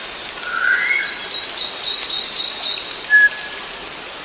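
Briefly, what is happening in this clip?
Reconstructed New Zealand bush birdsong. Small songbirds give high trills and ticking notes throughout.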